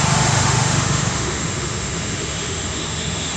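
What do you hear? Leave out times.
Motor vehicles passing on a road one after another: about five swells of engine and tyre noise that build and fade away.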